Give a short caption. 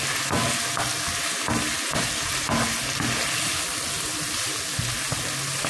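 Sliced onions and green peppers sizzling in a nonstick skillet while a wooden spoon stirs them, tapping and scraping against the pan in a regular rhythm.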